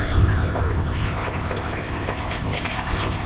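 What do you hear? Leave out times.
ePropulsion Spirit 1.0 Plus electric outboard running in a clear demonstration tank, its propeller churning the water with a steady, low rumble.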